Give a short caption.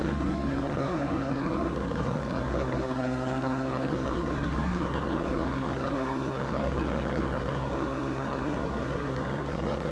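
Paramotor engine and propeller running steadily in flight, a constant, even pitch with only slight swells in power.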